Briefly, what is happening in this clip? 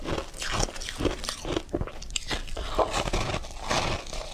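Mouthful after mouthful of crunchy ice, topped with matcha powder and milk cream, being bitten and chewed close to a clip-on microphone: a dense, continuous run of sharp crunches.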